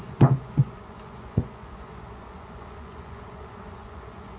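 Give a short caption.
A swarm of honeybees buzzing steadily around the hive box.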